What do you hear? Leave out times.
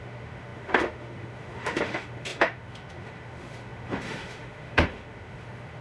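Kitchen clatter: several separate sharp knocks and bangs.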